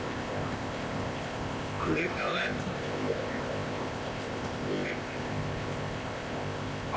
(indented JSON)
{
  "title": "Τα Παπάκια, Πινδάρου, Ξάνθη, Ελλάδα - Park Nisaki/ Πάρκο Νησάκι- 21:00",
  "date": "2020-05-12 21:00:00",
  "description": "River flow, men discussing, people talking distant, cellphone ringing, light traffic.",
  "latitude": "41.14",
  "longitude": "24.89",
  "altitude": "84",
  "timezone": "Europe/Athens"
}